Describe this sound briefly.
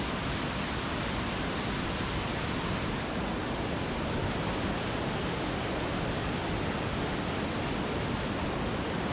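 A waterfall in full flow heard up close: heavy water pouring over rock ledges and churning into the pool below, a loud, steady rush.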